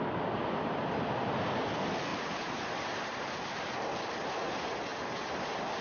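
E5 series Shinkansen train passing at high speed close by: a steady rumble at first, then a loud, brighter rushing noise from about two seconds in as the cars sweep past.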